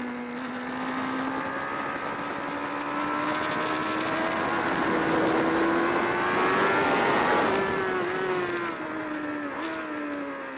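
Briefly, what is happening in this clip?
Sports motorcycle engine under hard acceleration, heard onboard with heavy wind rush.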